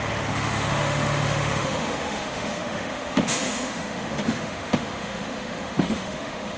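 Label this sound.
rail vehicle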